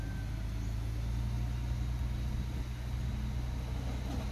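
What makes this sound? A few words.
diesel engine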